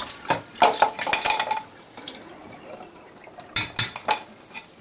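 Goat trotters being rinsed in a stainless steel colander under a running tap: for about two seconds the trotters clatter and knock against the metal colander over splashing water. Then it goes quieter, with a few more knocks a little before four seconds in as the colander is handled.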